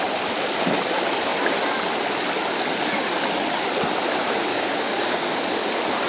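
Floodwater flowing over a paved road, a steady, even rush of water.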